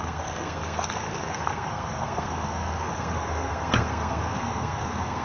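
Steady high-pitched drone of insects over a low outdoor rumble. A sharp knock about four seconds in and a lighter one near the end come from gear being handled on the plastic kayak.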